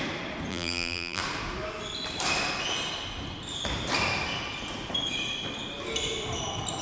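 Badminton rally in a large hall: sharp racket strikes on the shuttlecock about a second or so apart, ringing on in the hall, with trainers squeaking in short high chirps on the wooden court floor.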